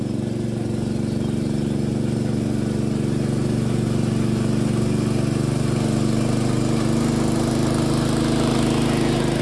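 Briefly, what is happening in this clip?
Small petrol engine of a 7¼-inch gauge miniature locomotive with hydrostatic drive running steadily on the throttle, hauling the train.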